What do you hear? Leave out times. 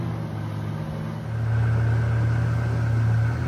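Outboard motor of a speedboat running steadily at cruising speed.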